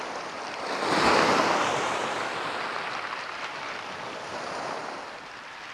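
Waves breaking on a shingle beach: one wave swells up about a second in and washes away, with another building near the end.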